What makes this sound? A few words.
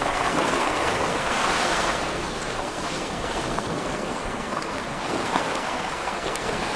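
ocean waves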